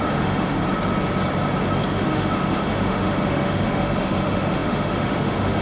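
Model Stirling hot-air engine driving a small fan, running steadily with a continuous mechanical whir.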